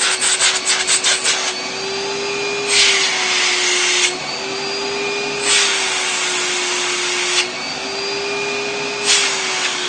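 Hoover Vogue 1300 bagged cylinder vacuum cleaner running with a steady motor hum while the open end of its hose is blocked and released by hand. There is a quick flutter of slaps over the first two seconds, then three longer rushes of air as the suction is shut off and let go, and the motor's pitch shifts slightly each time. This is a suction test: with the hose end blocked, the bag-check indicator lights.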